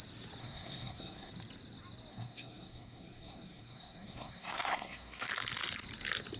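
Insects chirring, one continuous high-pitched whine. About two-thirds of the way in, close crackling and rustling comes in on top for a couple of seconds.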